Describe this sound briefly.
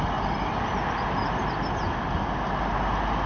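Virgin Voyager diesel multiple unit standing at the platform with its underfloor diesel engines running steadily.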